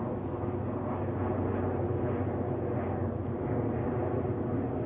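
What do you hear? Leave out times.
Twin-engine turboprop airliner passing low overhead, its engines and propellers droning steadily.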